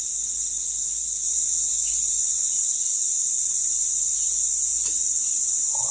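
Steady, high-pitched drone of a rainforest insect chorus, unbroken throughout, with a faint click about four and a half seconds in.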